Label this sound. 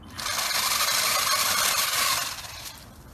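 pole saw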